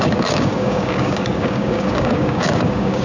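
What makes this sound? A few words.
ratchet wrench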